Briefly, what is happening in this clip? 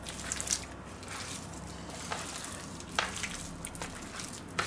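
Hands kneading raw pork neck pieces coated in mustard in a stainless steel tray: soft wet squishing of the meat with a few short sharp clicks.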